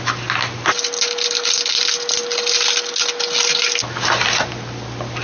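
Black plastic bubble mailer crinkling and crackling as it is handled and pulled open, a dense run of sharp crackles for about three seconds, then a shorter rustle.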